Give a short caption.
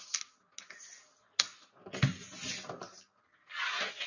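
Kittens scuffling on a shaggy rug: several short bursts of scratchy rustling.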